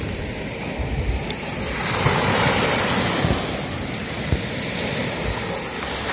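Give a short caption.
Small sea waves breaking and washing up onto a sandy shore.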